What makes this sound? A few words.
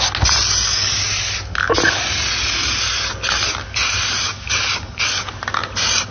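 spray can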